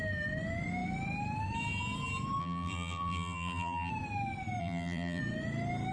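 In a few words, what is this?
siren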